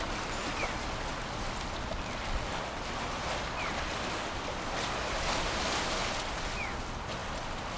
Osaka, Nakanoshima district, one of the northern bridges - water splashes
water splashing on the concrete walls of the canal accompanied by the sounds of pedestrian lights.
近畿 (Kinki Region), 日本 (Japan), 31 March 2013